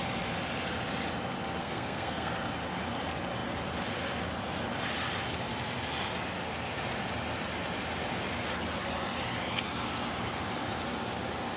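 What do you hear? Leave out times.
Submerged arc welding running: a steady, unbroken noise from the arc burning under its blanket of granular flux and the welding machinery, with a faint steady tone.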